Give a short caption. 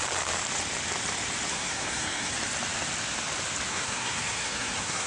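Steady rain falling on asphalt pavement, an even hiss of drops.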